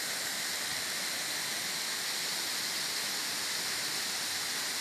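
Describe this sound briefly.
Pongour Falls, a wide tiered waterfall, pouring over rock ledges close by: a steady, even rush of falling water that never lets up.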